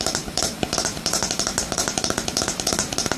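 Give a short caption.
Fast fingernail tapping and scratching on a hard, round shell held close to the microphone.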